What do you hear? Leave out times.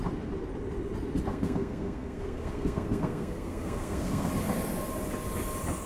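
A Newag Impuls electric multiple unit passing at speed over the points.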